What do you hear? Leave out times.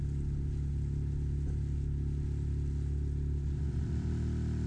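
A 6 hp outboard motor running steadily under way, pushing an inflatable boat.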